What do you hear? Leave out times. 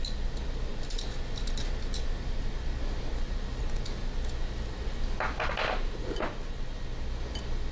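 Small metal whisk stirring flour in a glass mixing bowl: soft scraping.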